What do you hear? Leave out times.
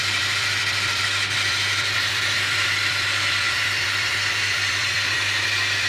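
Bead blaster spraying blast media through its nozzle in a continuous hiss, stripping paint from a cracked aircraft fairing, with a steady low hum underneath.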